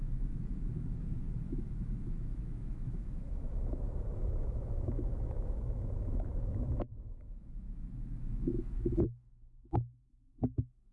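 Muffled low rumble of river water heard by a camera held underwater. It drops away about seven seconds in, and a few sharp knocks follow near the end.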